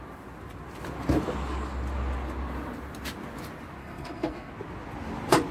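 Sharp knocks and clicks of car body panels being handled and fitted, a loud one about a second in and another near the end, over the low rumble of a passing vehicle.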